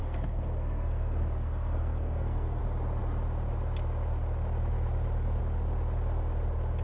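Single-engine light aircraft's piston engine running steadily just after start-up, heard from inside the cockpit: a loud, even engine hum with a deep low rumble.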